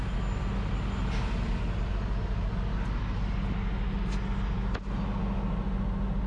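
Garbage truck's diesel engine idling steadily, heard from inside the cab, with a brief air hiss at the start and a couple of knocks near the end.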